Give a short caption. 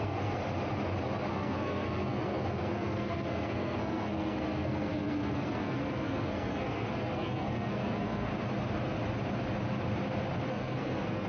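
MTR M-Train electric multiple unit running along the line.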